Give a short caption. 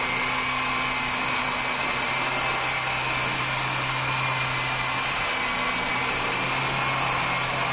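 Blade CX2 coaxial micro RC helicopter in flight. Its small electric motors give a steady high whine, and the rotor hum below it rises and falls as the throttle changes.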